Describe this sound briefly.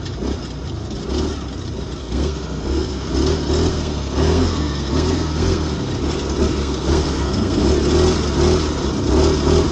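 ATV engine running while it is ridden along a dirt track, heard up close from the rider's seat.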